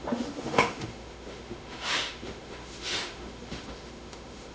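Plastic wrap being pulled from a restaurant roll and handled, giving short crinkling rustles, with one sharp click about a second in.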